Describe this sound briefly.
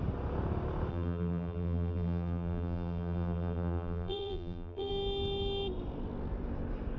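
Continuous wind and road rumble from a motorbike riding through traffic.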